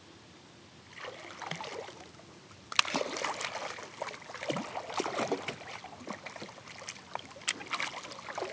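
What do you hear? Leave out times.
Hooked channel catfish thrashing and splashing at the water's surface as it fights the line.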